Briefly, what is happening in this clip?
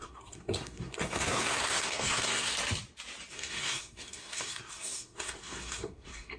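Mouth sounds of chewing a flaky croissant: soft crunches and small clicks.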